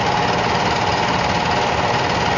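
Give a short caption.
Home-movie film projector running: a steady mechanical whir that holds even throughout.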